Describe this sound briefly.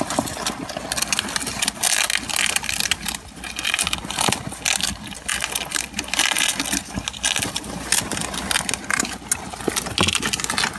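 A group of hamsters gnawing on a cracker together: a fast, irregular run of small crunches and clicks, with the rustle of wood-shaving bedding as they jostle.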